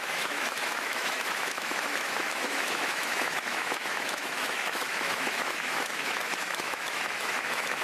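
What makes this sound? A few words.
crowd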